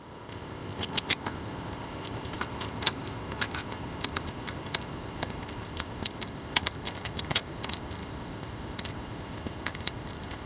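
Metal hand tools clicking and clinking against a rear brake caliper as its bolts are worked loose: scattered sharp metallic clicks, a few in quick clusters, over a steady low hum.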